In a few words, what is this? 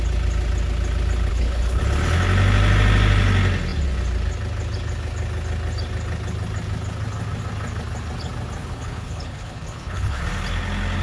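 engine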